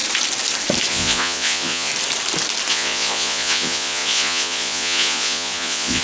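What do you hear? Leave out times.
A curtain of water drops falling from a rock overhang, pattering and splashing steadily like heavy rain, with many small drip ticks.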